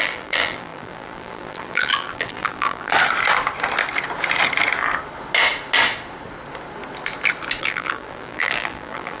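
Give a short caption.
Eggs being cracked one after another on the rim of a glass mixing bowl: a dozen or so sharp taps and clicks of eggshell on glass at irregular intervals.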